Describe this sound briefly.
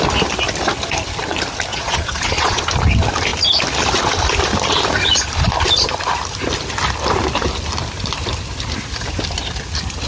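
Water buffalo cart with wooden spoked wheels moving through mud: scattered clicks and knocks from hooves and wheels.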